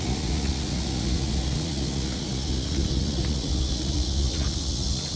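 Steady low outdoor rumble of distant traffic, with a few faint footsteps on the paving.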